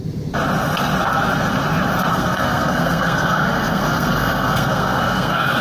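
Steady hiss and hum of indoor practice-facility ambience, with a few faint sharp clicks. It starts abruptly after a moment of silence.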